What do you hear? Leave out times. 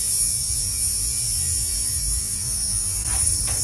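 Steady electrical hum with a high-pitched whine, with a few faint clicks.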